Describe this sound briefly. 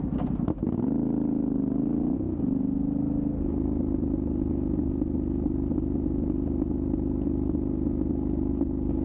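A 2022 Yamaha Ténéré 700's 689 cc parallel-twin engine, through a Dominator GP1 exhaust, revving up and dropping back again and again while riding, with several short sharp cracks along the way.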